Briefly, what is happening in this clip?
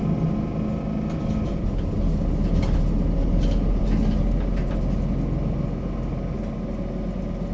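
Mercedes-Benz Citaro C2 city bus engine running steadily, heard from inside the bus.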